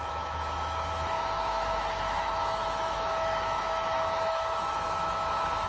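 Hair dryer blowing steadily: an even hiss with a steady whine.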